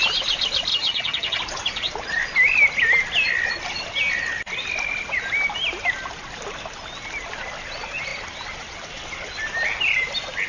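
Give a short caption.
Birds chirping and calling over a faint background hiss.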